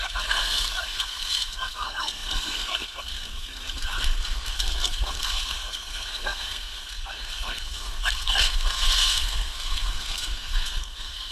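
Several people's voices calling and shouting, not clearly worded, over a steady low rumble.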